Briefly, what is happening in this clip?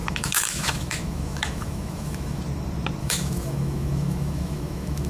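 Kinder Joy plastic packaging handled and torn open by hand: crinkling and tearing of the thin toy wrapper with scattered sharp clicks and snaps of the plastic shell and toy parts.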